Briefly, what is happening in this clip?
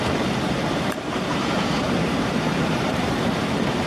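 Steady outdoor background noise: indistinct distant voices and road traffic.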